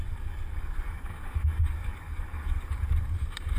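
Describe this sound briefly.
Wind buffeting the microphone of a camera on a moving mountain bike, an uneven low rumble that gusts up and down, over a steady hiss of tyres rolling on a dirt road.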